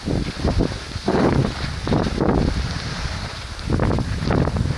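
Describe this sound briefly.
Wind buffeting the microphone of a skier's camera during a downhill run, coming in uneven gusts, with skis sliding on snow underneath.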